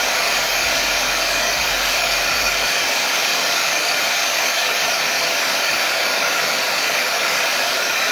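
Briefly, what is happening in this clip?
Essentials handheld hairdryer running steadily, blowing air onto hair as it is brushed through.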